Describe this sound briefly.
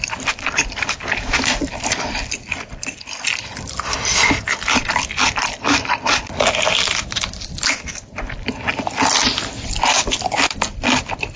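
Close-miked chewing of a mouthful of food: irregular wet mouth sounds with crunchy crackles.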